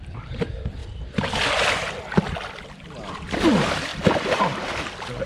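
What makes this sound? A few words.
fish splashing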